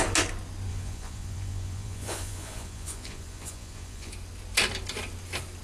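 Sentinel 400TV tube television chassis humming steadily while running on a variac at about 75 volts. Two sharp clicks come just after the start and another about five seconds in.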